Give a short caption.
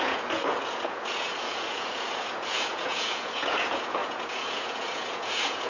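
BMX bike hopping and landing on concrete, giving several sharp knocks and rattles as the wheels hit the ground.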